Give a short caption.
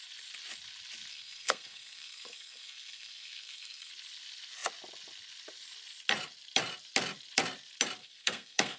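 Kitchen knife working on a wooden cutting board over a steady high hiss: a few scattered taps.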